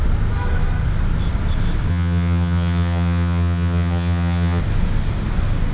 Hot weather, in the Park, Traffic noise, Bird calls